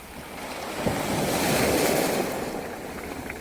Cayeux-sur-Mer, France - The sea in Cayeux beach
Sound of the sea, with waves lapping on the gravels, in Cayeux. It's a shingle beach. This is the end of the high tide with small waves.
This sound is an anniversary. It's exactly now the 100 days of radio Aporee.
♪ღ♪*•.¸¸¸.•*¨¨*•.¸¸¸.•*•♪ღ♪¸.•*¨¨*•.¸¸¸.•*•♪ღ♪•*•.¸¸¸.•*•♪ღ♪
♪ღ♪░H░A░P░P░Y░ B░I░R░T░H░D░A░Y░░♪ღ♪
*•♪ღ♪*•.¸¸¸.•*¨¨*•.¸¸¸.•*•♪¸.•*¨¨*•.¸¸¸.•*•♪ღ♪••.¸¸¸.•*•♪ღ♪¸.
______(¯`v´¯)_______(¯`v´¯) Thank you udo
____ (¯`(✦)´¯) _____(¯`(✦)´¯)Thank you udo
___¶¶ (_.^._)¶¶___¶¶¶(_.^._)¶¶ Thank you udo
_¶¶¶¶¶¶¶¶¶¶¶¶¶_¶¶¶¶¶¶(¯`v´¯)¶¶Thank you udo
¶¶¶¶¶¶¶¶¶¶¶¶¶¶¶¶¶¶¶¶(¯`(✦)´¯)¶ Thank you udo
¶¶¶¶¶¶¶¶¶¶¶¶¶¶¶¶¶¶¶¶¶(_.^._)¶¶¶Thank you udo
¶¶¶¶¶¶¶¶¶¶¶¶¶¶¶¶¶(¯`v´¯)¶¶¶¶¶¶ Thank you udo
_¶¶¶¶¶¶¶¶¶¶¶¶¶¶¶(¯`(✦)´¯)¶¶¶¶Thank you udo
___¶¶¶¶¶¶¶¶¶¶¶¶¶¶(_.^._)¶¶¶¶Thank you udo
_____¶¶¶¶¶¶¶(¯`v´¯)¶¶¶¶¶¶¶Thank you udo
_______¶¶¶¶(¯`(✦)´¯)¶¶¶¶Thank you udo
_________¶¶¶(_.^._)¶¶¶Thank you udo
___________¶¶¶¶¶¶¶¶Thank you udo
______________¶¶¶Thank you udo